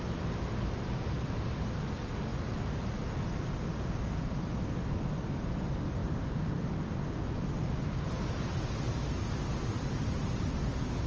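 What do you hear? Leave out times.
Whitewater of a waterfall rushing through a narrow rock channel, a loud, steady rush of water.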